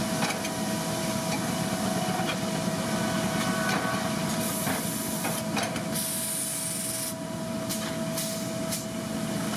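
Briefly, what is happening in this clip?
Steam-driven Frick circular sawmill running under load: the head saw cutting a hardwood log as the carriage feeds it, a steady mechanical din with a faint ringing tone from the mill. Two short bursts of hiss come from the air-powered set works and dogs, and a few sharp knocks sound as the log is handled.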